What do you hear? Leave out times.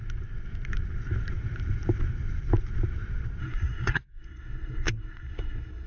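Wind buffeting the action camera's microphone as a graziella folding bike speeds down a rough dirt trail, with the bike rattling and clattering over bumps.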